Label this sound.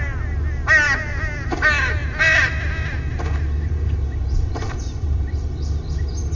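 crow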